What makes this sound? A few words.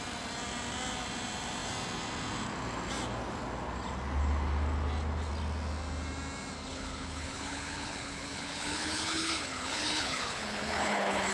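RC car engine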